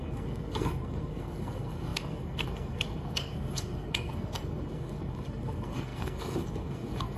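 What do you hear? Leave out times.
Wet chewing and lip-smacking of a person biting into a whole braised pork hock with soft, sticky skin.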